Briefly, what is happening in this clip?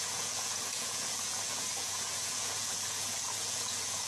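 Potato fries deep-frying in a pot of hot oil on their first pre-fry: a steady bubbling sizzle with a few sharp pops.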